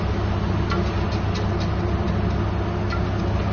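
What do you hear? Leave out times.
Steady low machine hum from a kitchen appliance.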